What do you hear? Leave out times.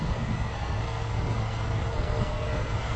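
New Holland T7.315 tractor's six-cylinder diesel engine running steadily under load as it pulls a seven-furrow plough through the soil, with a held whine above the engine note.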